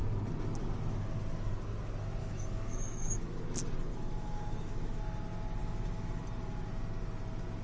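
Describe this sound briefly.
Tractor engine running steadily under load, driving a trailed forage harvester, heard from inside the tractor cab.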